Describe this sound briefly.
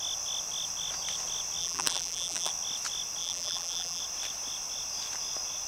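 Night insect chorus: one insect trilling steadily at a high pitch, with another chirping in a fast, even pulse beneath it, and a few sharp clicks.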